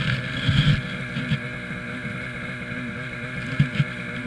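Snowmobile engine running at a steady idle, with irregular low rumbles and a few knocks from wind and handling on the helmet camera's microphone.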